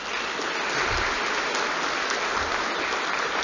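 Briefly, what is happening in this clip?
Audience applauding steadily, many hands clapping together.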